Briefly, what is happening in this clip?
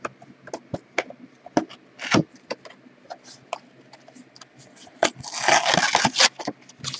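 Cardboard trading-card box being handled and opened: scattered taps and clicks of cardboard.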